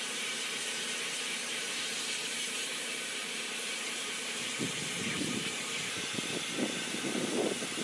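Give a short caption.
Compressed air hissing steadily out of the nozzle of a Cyclone E100 LTC benchtop blast cabinet's bead-blasting gun, with little media coming out: the gun is not pulling media up its pickup tube.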